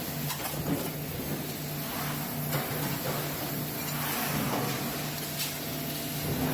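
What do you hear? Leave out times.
Mechanical stamping presses running in a press shop.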